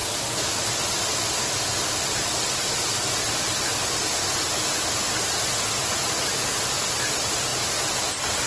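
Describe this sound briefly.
Man-made waterfall pouring into a pond: a loud, steady rush of falling water.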